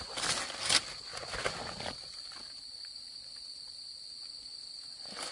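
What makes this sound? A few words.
insect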